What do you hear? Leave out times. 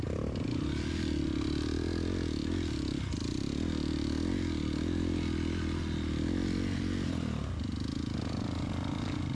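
Off-road motorcycle engine running under changing throttle, its pitch rising and falling, with scattered knocks and rattles from riding over rough, dry-mud ground.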